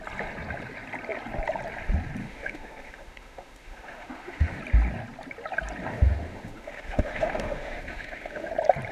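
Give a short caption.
Water sloshing and gurgling as heard by a camera held underwater near the surface while snorkeling over a reef, muffled, with many scattered sharp clicks and a few low thumps.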